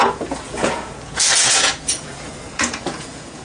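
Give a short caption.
Metal clinks from hands working the motorcycle's control cables and fittings.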